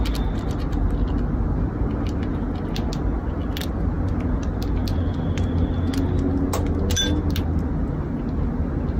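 Eurasian red squirrel gnawing and cracking pine nuts: irregular small crunching clicks, with one louder crack about seven seconds in.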